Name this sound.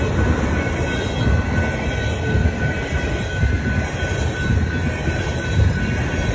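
freight train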